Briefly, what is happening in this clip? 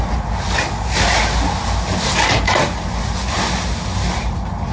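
Straw bedding in a horse's stall being mucked out with a long-handled stable tool, scraped and tossed in about ten short noisy strokes at irregular intervals.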